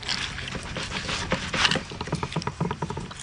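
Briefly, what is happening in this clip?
Boning knife cutting the collar off a sweetlips behind the pectoral fin: a scatter of small clicks and crunches as the blade works through bone and scales.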